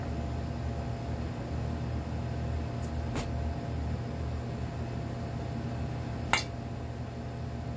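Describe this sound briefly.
Steady low hum of a running kitchen appliance.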